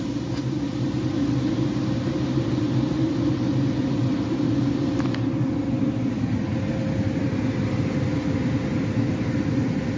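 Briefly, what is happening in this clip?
Sausage pieces frying in oil in a stainless-steel pan.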